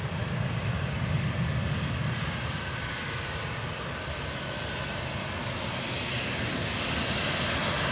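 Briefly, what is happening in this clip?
Boeing 737 airliner on final approach, its jet engines heard as a steady low rumble with a faint whine.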